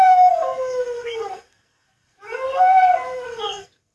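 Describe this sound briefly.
Dog howling.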